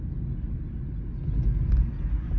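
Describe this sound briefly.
Car driving through city streets: a steady low rumble of engine and road noise.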